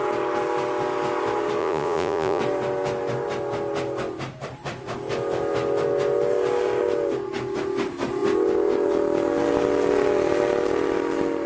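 Whistle of the 0-6-0 steam locomotive #7470 blown in long blasts, a chord of several steady notes, with short breaks about 4.2 and 7.5 seconds in. A run of regular beats sounds under the middle blasts.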